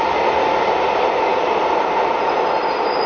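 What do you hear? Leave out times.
Freight train of double-deck car-carrier wagons rolling past on the rails and running on steadily as it moves away.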